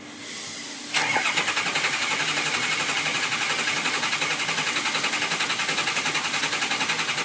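Ford 6.0 Power Stroke V8 turbo-diesel being cranked by the starter without firing, starting about a second in and turning over with an even pulsing beat. It has a clunk, clunk and popping sound along with a screech, the sign of a crank-no-start with no base oil pressure: injection control pressure stays at zero, so the injectors cannot fire.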